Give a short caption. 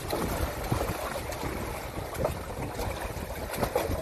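Wind buffeting the microphone, with choppy river water slapping and splashing against a concrete wall.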